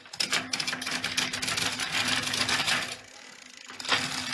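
Bicycle drivetrain turned by hand: the chain runs over the sprockets with a rapid, dense ticking while the front derailleur shifts it toward the large chainring of a three-ring crankset. The ticking eases off for about a second and starts again near the end.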